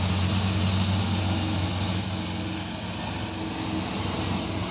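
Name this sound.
truck engine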